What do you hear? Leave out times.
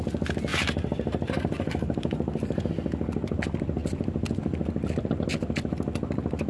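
An engine running steadily at idle, a low even hum with a fast pulse. Scattered light clicks and scrapes come from fishing tackle being handled.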